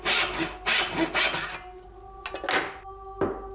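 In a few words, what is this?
hand saw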